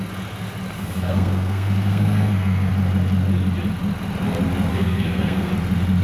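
Infiniti QX80's 5.6-litre V8 running through a tuned aftermarket exhaust, heard at the tailpipes as a steady low drone. It grows louder about a second in, holds for a couple of seconds, then settles back.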